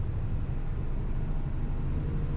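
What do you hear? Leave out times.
Bus engine running in a steady low drone under road and tyre noise, heard from inside the driver's cabin as the bus drives along a winding mountain road.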